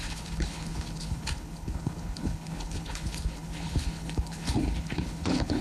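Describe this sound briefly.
Shiba Inu's and American Cocker Spaniel's claws clicking and tapping irregularly on a tile floor as the two dogs move around, with a red rubber treat toy knocked about on the tiles.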